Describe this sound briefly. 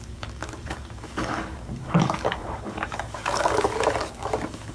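A large yellow bath sponge coated in thick white foam (a foam soap that is really shaving cream) being squeezed and kneaded by hand in a basin of water: wet squelching and sloshing.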